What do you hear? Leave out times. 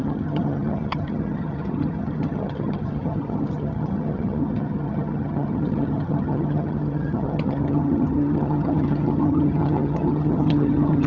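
Diesel excavator working.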